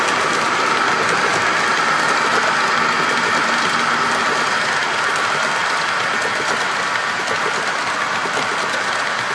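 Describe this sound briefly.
A model coal train's cars rolling along the track in a steady run of wheel noise with faint clicks, slowly fading.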